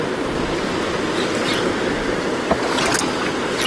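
Steady wash of sea water and wind around a small fishing boat, with a few faint clicks in the second half.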